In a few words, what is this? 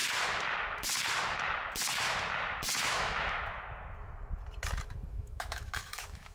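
rifle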